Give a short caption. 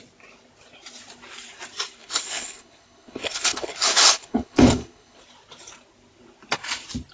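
White packing wrap being slit with a box cutter and torn and pulled off a cardboard box.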